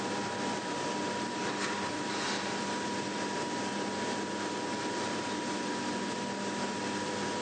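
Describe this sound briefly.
Steady industrial drone of a steel mill's ladle furnace in operation: an even rushing noise with constant humming tones running through it.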